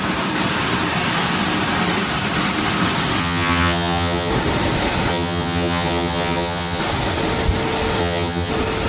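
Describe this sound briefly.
Jet aircraft engine noise: a steady roar with a thin high-pitched whine. Its level and tone shift abruptly several times.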